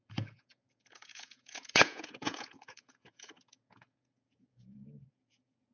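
Foil trading-card pack being torn open by hand: crinkling and ripping of the wrapper, with the sharpest rip about one and a half seconds in, then a few smaller crackles.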